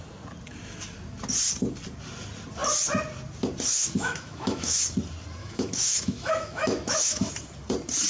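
High-pressure hand pump filling a PCP air rifle, worked in full strokes, each stroke giving a short hiss of air, about one a second from about one and a half seconds in. The pump is going smoothly, no longer sticking.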